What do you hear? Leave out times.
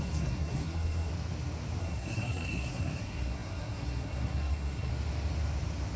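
Low, steady engine rumble of a fire engine driving off along the street.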